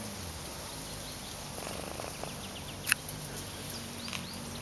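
A kitten knocks into the camera once, sharply, about three seconds in, over a steady low hum and a few faint high chirps.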